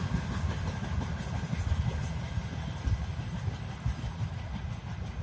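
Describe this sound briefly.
Freight train of tank cars rolling away, a steady low rumble that slowly fades.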